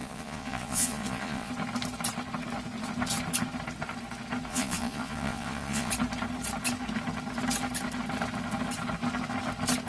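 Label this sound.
scissors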